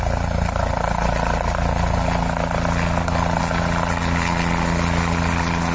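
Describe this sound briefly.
Helicopter rotor and engine noise, loud and steady, as the helicopter comes in low to land.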